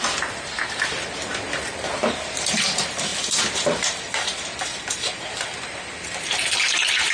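Small clicks and knocks of a plastic bottle being handled and its cap unscrewed, then, about six and a half seconds in, liquid photographic developer starting to pour into the camera with a steady splashing hiss.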